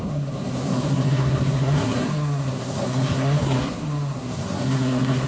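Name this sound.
car engine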